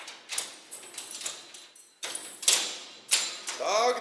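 A double door being forced by shoulder and hand: a run of thumps and rattles, louder a little past halfway, as it gives way and swings open. A man's voice starts right at the end.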